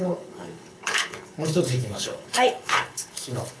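Bare wooden hammered-dulcimer hammers clattering as they are picked up and handled: several separate hard clicks and knocks. The strings' last notes are fading just at the start.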